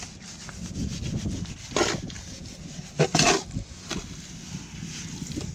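A metal trowel scraping and scooping damp sand-and-cement mortar mix around a plastic tub, with a few sharper, louder scrapes against the tub.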